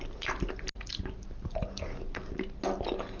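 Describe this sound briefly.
Close-miked eating of mutton paya (goat trotter curry) with rice: continuous wet chewing and biting, full of irregular sharp smacks and clicks.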